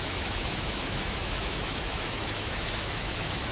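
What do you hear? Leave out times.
Steady rain falling, an even, unbroken hiss.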